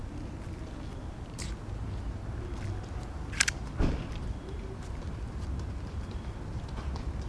Parco della Rimembranza, Trieste, Italy - almost midnight, castro
6 September 2013